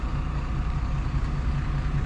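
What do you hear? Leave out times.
A bus engine running steadily, a low hum that grows gradually louder.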